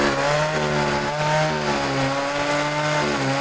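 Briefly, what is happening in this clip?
Small two-stroke petrol chainsaw running at high revs and cutting into a log.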